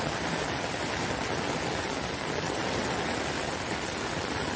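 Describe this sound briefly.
Heavy rain falling steadily on grass and a wet brick path: a dense, even hiss of rain with no breaks.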